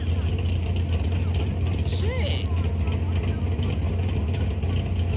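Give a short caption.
Car engines running at idle, a steady low rumble throughout, with indistinct voices mixed in.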